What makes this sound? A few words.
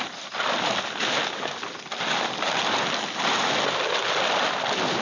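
tarpaulin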